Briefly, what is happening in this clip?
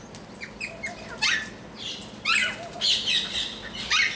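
Rose-ringed parakeets giving short, sharp screeching calls in scattered clusters, with wings flapping as birds fly in and land.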